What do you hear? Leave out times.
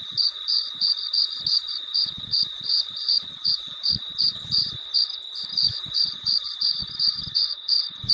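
Crickets singing.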